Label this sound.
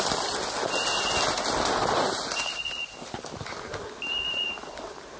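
beeper collar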